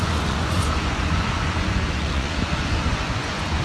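A steady low rumbling background noise with no distinct events.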